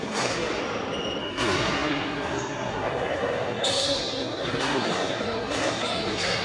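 Indoor hockey play in a sports hall: several sharp knocks a second or two apart from sticks striking the ball and the ball hitting the boards, echoing in the hall, with short high squeaks of shoes on the court floor.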